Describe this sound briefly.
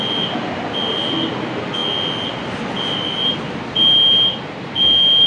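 Metro train door-closing warning.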